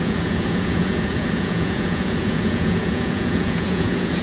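Steady low mechanical hum, like a running fan or appliance. Near the end come a few quick, soft brushing taps as hands are rubbed together to dust off chopped green onion.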